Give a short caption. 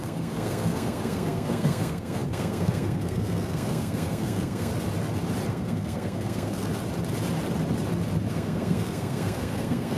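Heavy rain falling on a car's windscreen and roof, heard from inside the moving car as a steady, even rush peppered with small ticks, mixed with tyre noise on the waterlogged road.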